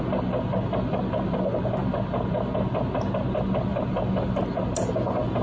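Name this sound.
machine hum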